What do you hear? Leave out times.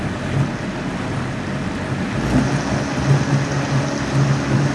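High-powered countertop blender running at speed, its motor whirring as it purées a full jar of liquid broth with chilies and roasted vegetables.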